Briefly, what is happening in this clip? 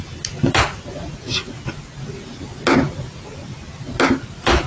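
Computer mouse clicking: about seven faint, sharp clicks at uneven intervals, some in quick pairs.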